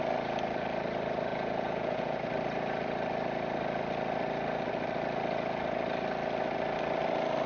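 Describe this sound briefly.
Small outboard motor driving a canoe, running steadily at a constant speed with a droning hum.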